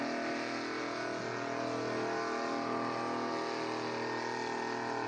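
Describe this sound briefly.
Vintage tractor engine working hard under load as it drags a tractor-pulling weight-transfer sled. It runs at nearly constant revs with a steady note.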